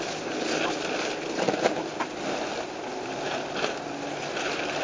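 A flock of chickens feeding on vegetable scraps in straw: faint rustling with scattered small pecking clicks.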